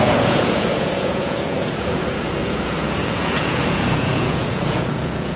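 Road traffic: a motor vehicle going past, loudest at the start and fading to a steady rumble.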